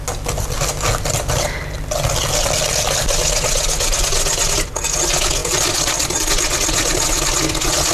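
Wire hand whisk beating curd cheese into a runny egg-and-sugar mixture in a glass bowl: fast, steady clicking of the wires against the glass, louder from about two seconds in, with a brief pause about five seconds in.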